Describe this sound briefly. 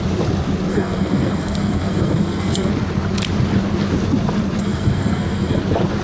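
Small fishing boat at sea: a steady low engine hum under wind buffeting the microphone and water washing around the hull.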